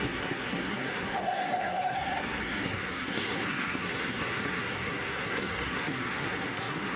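Museum train of old passenger coaches, pushed by a diesel locomotive, rolling slowly past close by: steady rumble and clatter of the wheels on the rails, with a brief thin tone about one and a half seconds in.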